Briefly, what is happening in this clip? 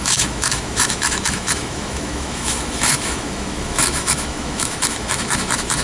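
A felting needle stabbed repeatedly into firm felted wool, each jab a crisp little crunch.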